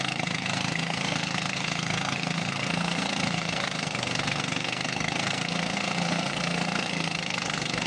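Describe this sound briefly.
JB "Challenger" auto-feeding rice thresher running under load, its engine and threshing drum going steadily with a regular low throb as rice straw is fed through.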